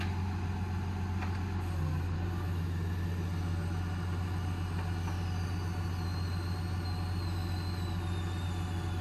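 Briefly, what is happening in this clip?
Cummins 6.7 inline-six turbodiesel of a Ram 5500 running steadily while it drives the IMT service crane's hydraulics, the boom swinging and lowering.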